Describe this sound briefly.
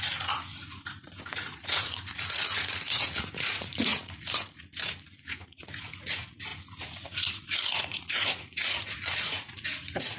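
Small dogs chewing crisp pork crackling: many irregular crunches.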